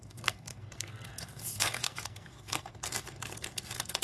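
Foil Pokémon booster pack wrapper being torn open and crinkled by hand: a run of sharp crackles, with a louder rip just before two seconds in.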